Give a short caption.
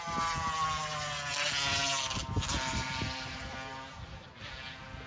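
A race car's engine passing on the hill-climb course.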